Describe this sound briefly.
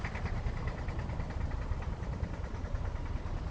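A procession of vintage tractors driving past one after another, their engines running with a steady low throb.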